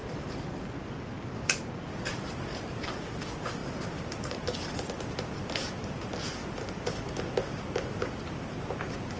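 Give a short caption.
A sheet of paper being folded and creased by hand on a table: scattered short rustles and crackles of paper.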